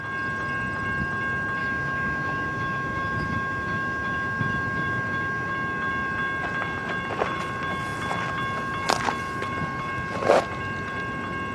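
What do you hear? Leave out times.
Grade-crossing warning bell ringing steadily.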